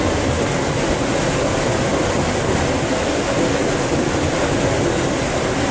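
Flour mill grain-cleaning machinery running: a loud, steady mechanical rattle and hum from vibrating separators, with grain pouring through the discharge chutes. It cuts out for an instant near the end.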